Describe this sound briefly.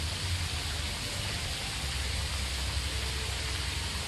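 Steady, even rush of running pool water.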